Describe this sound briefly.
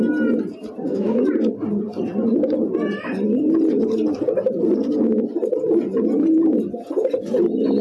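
Domestic pigeons cooing, many coos overlapping in a continuous chorus.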